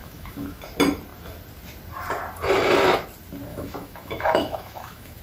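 Mostly near silence, with faint handling of cauliflower on a plate: a light click about a second in and a brief rustle around two and a half seconds in.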